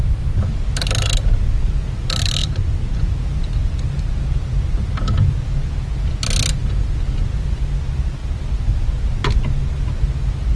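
Hands working on parts in a car's engine bay: scattered light clicks and three short hissing rustles, over a low steady rumble.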